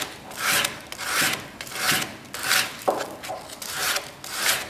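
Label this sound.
sanding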